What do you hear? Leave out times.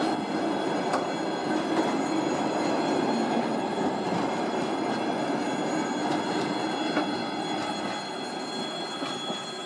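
Works train of track machines and hopper wagons rolling past at close range.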